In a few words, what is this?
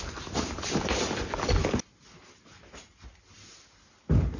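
footsteps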